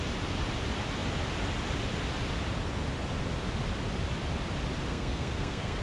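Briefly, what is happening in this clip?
Popo Agie Falls running at high snowmelt flow: a loud, steady rush of falling water.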